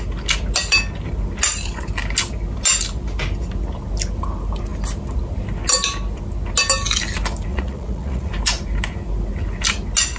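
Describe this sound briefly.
Metal spoon and fork clinking and scraping on ceramic plates during a meal of rice and sautéed bottle gourd, with chewing.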